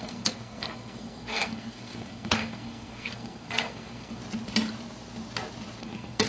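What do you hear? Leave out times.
Dough balls deep-frying in hot oil, a steady sizzle.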